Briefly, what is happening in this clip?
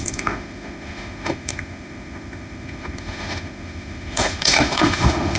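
Small metal clicks and clinks from a key keeper's snap-hook clip being handled and hooked onto a nylon pouch.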